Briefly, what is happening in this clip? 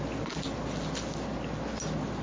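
Scattered small clicks and taps, about seven at uneven intervals, as a knob is pushed back onto the greased shaft of a Haag-Streit slit lamp's rotary diaphragm selector, over a low steady hum.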